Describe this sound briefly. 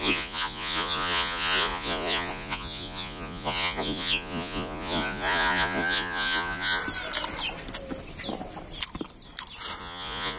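Chickens clucking and calling.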